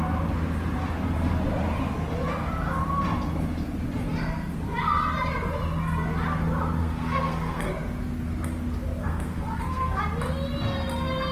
Bd Robert Barrier, Aix-les-Bains, France - Salle de jeux
Sentier près du Sierroz et du CNVA les enfants jouent au ping pong.
France métropolitaine, France, 25 August 2022